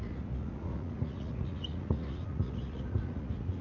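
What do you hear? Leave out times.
Marker pen writing on a whiteboard: faint scratching with a few short squeaks of the tip, over a steady low hum.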